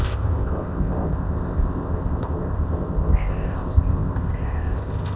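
Crows cawing over a steady low rumble.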